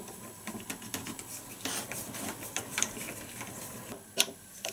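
Screwdriver turning a slotted screw in a doorknob's metal rose plate: light scraping and a run of small irregular clicks, with one louder click about four seconds in.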